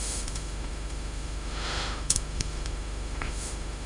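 A few scattered clicks of a computer keyboard and mouse, mostly between two and four seconds in, over a steady low hum.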